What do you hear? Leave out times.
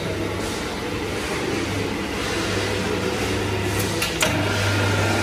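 Electric motor of a 240 V Steelmaster SM-PK10-PWR section roller running its powered bottom rollers as a steel rod is fed through and bent into a curve.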